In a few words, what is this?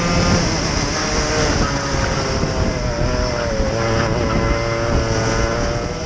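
kart engine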